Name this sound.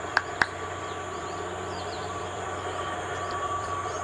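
clicks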